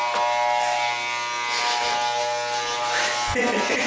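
Electric hair clippers running with a steady hum.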